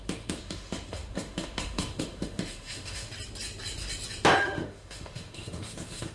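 Wire whisk beating a thick flour batter in a metal mixing bowl, clicking against the bowl about four to five times a second. About four and a half seconds in comes one louder ringing clink of the metal measuring cup.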